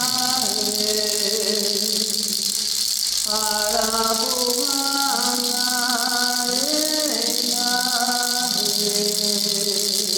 St Anna, Hamm, Germany - Analias prayer
Following the conference “Traditionally Sustainable” in Hofgeismar, a delegation of contributors from Brazil are guests of FUgE (Forum for Justice, Environment and Development) in Hamm. They meet with the “Heimatverein Heessen” for a conversation; and give a talk at FUgE Fairtrade Shop in the evening. With members of the “Heimatverein”, they visit the chapel of St. Anna. Analia A. da Silva from the Tuxa peoples performs a traditional prayer. Aderval Costa adds a prayer to Holy Mary in Latin. He writes: Anália Aparecida da Silva (Tuxá-Volk aus Pirapora am Fluss São Francisco) singt zu Beginn auf Truca und dann auf Portugiesische ein Gebet: Tupan, Gott der Indigenen, ist über all, der Hahn kündigt die Geburt des Retters für die Dorfbewohner, Kinder Jesus Christus. Anália sagt: Wir brauchen vor so vieler Ungerechtigkeit mehr Zusammenhalt. Der Rasseln, der Maracá, im Hintergrund soll dafür sorgen, dass nicht zuletzt unsere Ahnen uns hören.
28 June 2017, 11:59